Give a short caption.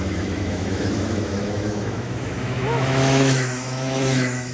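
Rotax Max two-stroke kart engines: a steady drone of several karts.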